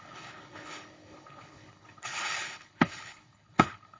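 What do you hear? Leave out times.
A tool chopping into the soil and roots at the base of a small tree as it is dug up.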